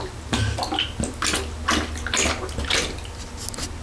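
German shepherd lapping water from the bottom of a bathtub: a run of irregular wet laps, about two a second, some louder than others.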